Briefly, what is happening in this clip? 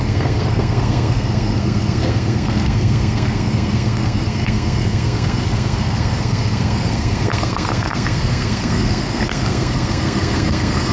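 Chevrolet Express box truck engine idling steadily with a low, even hum.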